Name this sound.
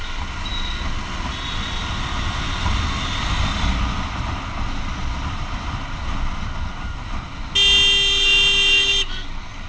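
motorcycle ride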